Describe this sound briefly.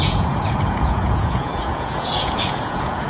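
Small birds chirping repeatedly in short high chirps, over a steady low background rumble.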